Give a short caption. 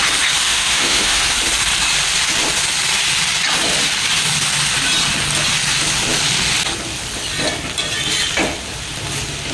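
Cheera greens and cooked dal sizzling over a high gas flame in an aluminium kadai while a metal spoon stirs and scrapes through them.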